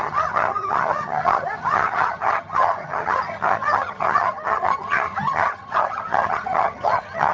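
A team of harnessed sled dogs barking and yelping all at once, many short overlapping calls without a break. The dogs are held at the start line, eager to run.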